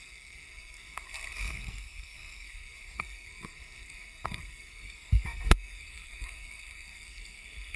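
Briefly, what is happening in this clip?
Small waterfall pouring steadily into a rock pool, a constant splashing hiss heard from right at the water's surface, with scattered drips and clicks.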